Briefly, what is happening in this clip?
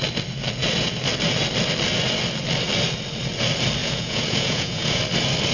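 Light training helicopter's engine and main rotor running steadily, heard from inside the cockpit, with a strong low drone and a regular pulsing beat.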